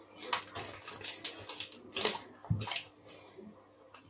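Fluffy slime being squeezed and stretched by hand: a faint, irregular run of small sticky clicks and pops, with one soft thump about three seconds in.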